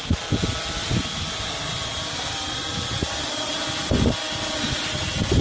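Hexacopter's six electric motors and propellers whirring with a steady high whine as it lifts off and climbs. Low rumbling bumps of propeller wash on the microphone break in now and then and are loudest about four seconds in and again near the end.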